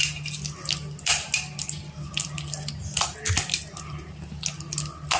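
A hand rubbing wet masala paste into pieces of fish in a bowl: scattered soft wet clicks and squelches at an irregular pace, over a low steady hum.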